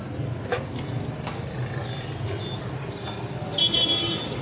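Steady city-street traffic noise, a low hum of passing vehicles. About four seconds in there is a brief, loud, high-pitched sound.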